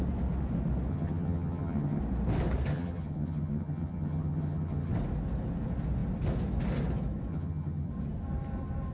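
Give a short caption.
1975 Pontiac Firebird on the move, its engine and road noise heard from inside the cabin as a steady low drone.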